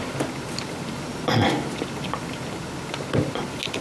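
Small screwdriver scraping and clicking against the metal ears of an IF transformer base as they are pushed over, a few sharp clicks near the end. About one and a half seconds in there is one short, low throaty sound.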